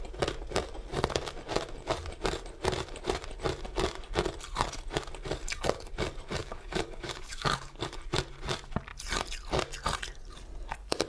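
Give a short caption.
Close-miked crunching and chewing of powdery frozen ice coated in matcha green tea powder, a fast continuous run of crunches.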